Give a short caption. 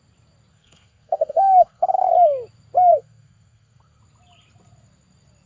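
Male spotted dove cooing.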